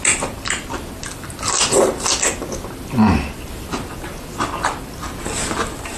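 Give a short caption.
Close-miked eating: irregular crunching, biting and wet chewing as shrimp and raw cucumber are bitten into and chewed.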